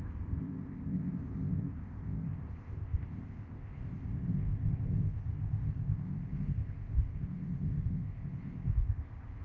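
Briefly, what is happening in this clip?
Wind buffeting a handlebar-mounted action camera's microphone, with tyre rumble from a mountain bike riding fast on asphalt.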